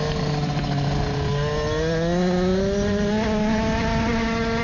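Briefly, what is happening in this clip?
Onboard sound of a 65cc two-stroke dirt-track motorcycle racing laps.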